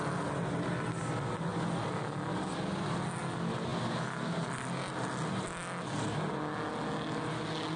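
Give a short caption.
A pack of American cup stock cars racing on a short oval, several engines running hard together, the engine note rising and falling as cars pass and back off.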